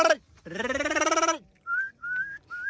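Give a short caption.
Sheep bleating loudly.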